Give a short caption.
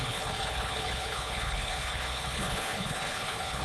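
Formbot Troodon CoreXY 3D printer printing.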